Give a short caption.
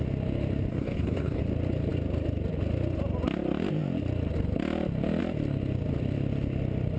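Enduro motorcycle engine, heard from on board, revving up and down continuously as the bike is ridden over a rough rocky dirt trail, with frequent knocks and rattles from the bike hitting rocks and bumps.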